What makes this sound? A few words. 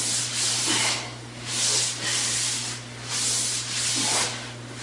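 sliders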